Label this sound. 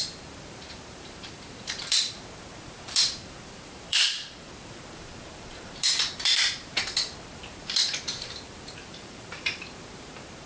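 pipe cutter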